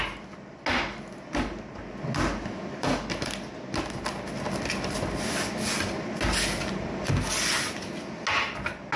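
Tarot cards being laid out on a wooden table: a string of sharp taps, roughly one a second, as cards are set down, with a longer gap in the middle filled by soft rustling of the cards.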